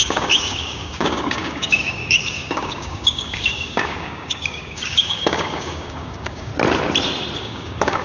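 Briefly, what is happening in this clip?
Tennis rally on a hard court.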